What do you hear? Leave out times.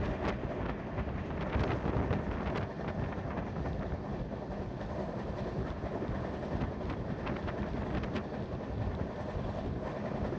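Wheels of an LHB passenger coach bogie running on the rails at about 90–110 km/h: a loud, continuous rolling rumble broken by scattered sharp clacks.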